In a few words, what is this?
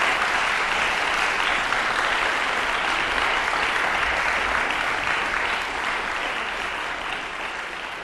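audience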